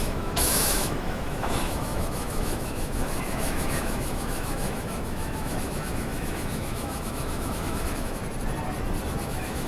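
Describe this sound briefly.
Pencil shading on paper.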